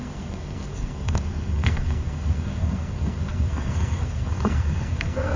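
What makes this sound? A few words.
cat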